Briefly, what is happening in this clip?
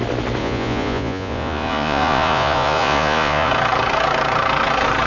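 Helicopter running as it flies close past.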